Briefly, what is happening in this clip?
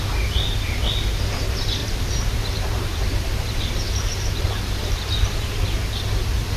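Steady low rumble, with scattered chirps and calls of small birds over it.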